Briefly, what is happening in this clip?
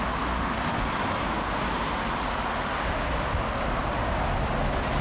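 City road traffic: a steady rumble and hiss of passing vehicles.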